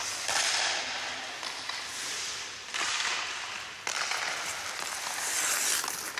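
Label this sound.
ice skates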